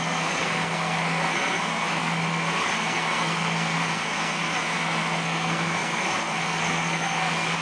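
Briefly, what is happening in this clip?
Aircraft tug towing an Airbus A340-300 by a towbar on its nose gear: a loud, steady mix of engine noise and a thin high whine.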